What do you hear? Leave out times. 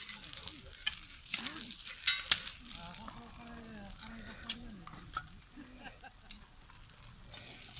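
Crackling and snapping of a burning pile of cut brush, with scattered sharp pops under distant voices.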